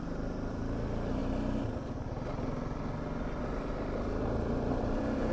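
Motorcycle engine running steadily while riding along a loose gravel road, with tyre and road noise under the engine note.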